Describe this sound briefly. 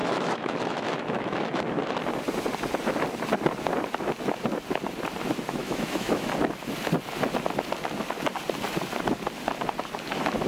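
Strong gusting wind buffeting the microphone, with a dense crackle of wind-driven snow.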